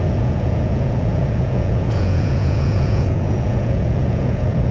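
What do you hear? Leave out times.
Crane truck's engine running steadily to power the Fassi knuckleboom crane's hydraulics during a lift.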